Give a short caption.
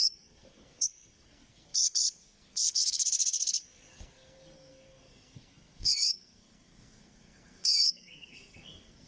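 Male olive-backed sunbird (sogon) singing.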